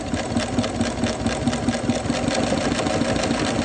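Janome Memory Craft 6600P computerized sewing machine running steadily at speed, its needle stitching up and down with no fabric under the presser foot. It runs smoothly.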